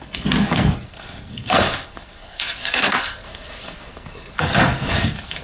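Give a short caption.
Metal clunks and knocks as a car seat's frame is set down on a swivel seat base with welded-on steel mounting bars for a test fit.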